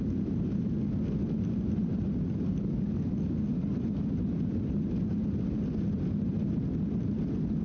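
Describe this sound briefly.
Boeing 737-800's CFM56-7B turbofan engines at takeoff thrust, heard inside the cabin: a loud, steady low rumble through the takeoff roll as the airliner accelerates down the runway and lifts off.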